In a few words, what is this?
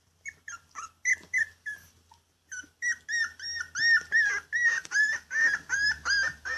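puppy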